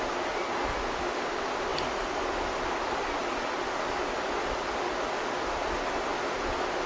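Steady low hiss of room noise, with faint rustling as a wired terminal is pushed into a small plastic connector housing by hand, and one faint tick about two seconds in.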